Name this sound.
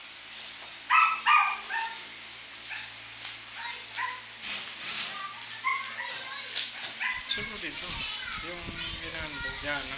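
dog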